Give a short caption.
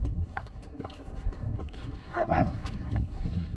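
Indistinct chatter of people on a busy outdoor concrete staircase, with footsteps on the steps.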